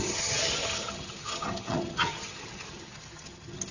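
Egg omelette sizzling in oil on a flat tawa, loudest in the first second, with a steel spatula scraping under its edges a few times.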